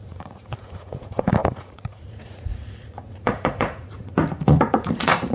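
Handling noise of plastic toy figures and a hand-held phone camera: scattered clicks and knocks that grow busier in the second half, ending in one loud knock as the camera is moved.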